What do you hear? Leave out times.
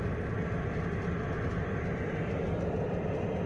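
Diesel locomotive engine running steadily under power at a high throttle notch, a constant low drone.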